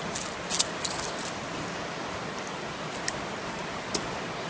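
Steady rush of shallow river water, with light clicks and taps from a trout being handled in a wooden landing net, most of them in the first second and a half.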